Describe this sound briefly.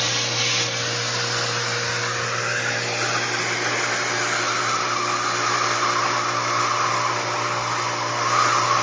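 A 25 hp industrial vacuum runs steadily with a constant low hum and air rushing through its 3-inch hose, as the wand sucks shot blast media out of a bucket.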